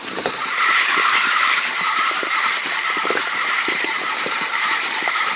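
A steady mechanical whirring that starts about half a second in, with a few soft knocks of water against the boat.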